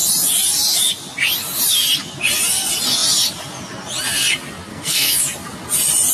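Long-tailed macaques screeching in a squabble: a string of about seven shrill, harsh shrieks, each under a second, roughly one a second.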